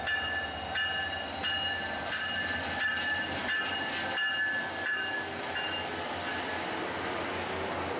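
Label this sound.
passenger train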